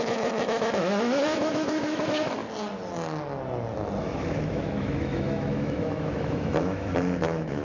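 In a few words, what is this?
car engine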